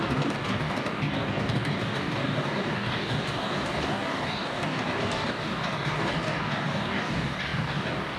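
OO gauge model trains running on the layout: a steady hum from the locomotive motors, with light, irregular clicking of the wheels on the rails.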